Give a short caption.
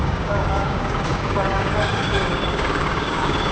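Busy street ambience: several people talking nearby over a steady low rumble of traffic.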